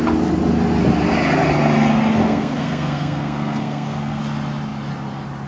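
A passing engine's steady low hum, rising to its loudest about one and a half seconds in and then slowly fading.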